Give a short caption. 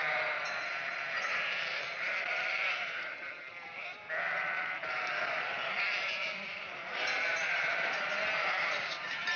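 A flock of sheep bleating, many calls overlapping with barely a pause.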